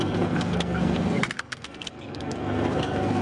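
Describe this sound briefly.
Double-shaft shredder running, its cutter shafts tearing through waste shoes and clothes with a steady tone under frequent cracking and snapping.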